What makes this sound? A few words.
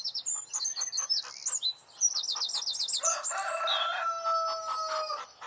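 rooster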